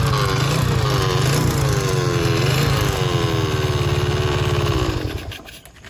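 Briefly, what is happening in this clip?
Small motorcycle engine running and revved up and down several times.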